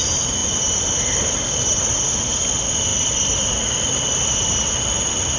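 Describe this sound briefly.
Steady chorus of insects, crickets among them, chirring without a break at two high pitches.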